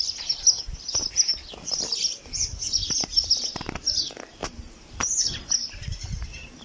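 Small birds chirping, many short high chirps following one another without a break, with scattered low thumps and a few clicks underneath.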